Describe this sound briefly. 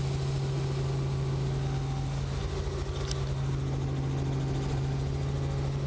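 Robinson light helicopter in flight, its engine and rotors making a loud, steady low drone.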